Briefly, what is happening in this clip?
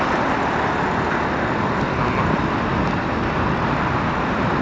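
Steady road and traffic noise heard from a vehicle moving through dense city traffic: an even rush of engines and tyres with no distinct events.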